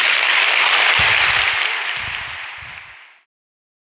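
Audience applauding, fading down and then cutting off abruptly about three and a half seconds in.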